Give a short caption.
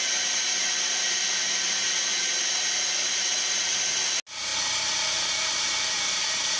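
CNC milling machine's 10 mm three-flute carbide end mill cutting 2017 aluminium: a steady spindle and cutting whine over the hiss of an air blast clearing chips.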